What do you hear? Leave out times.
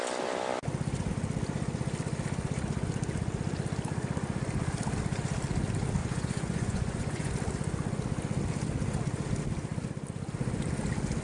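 Steady drone of the small engine-driven water pump that feeds the high banker, over rushing creek water.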